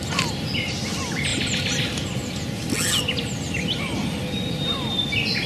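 Several birds chirping, with short downward-sliding calls repeating about once a second, over steady low outdoor background noise.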